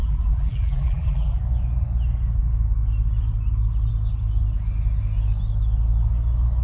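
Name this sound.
wind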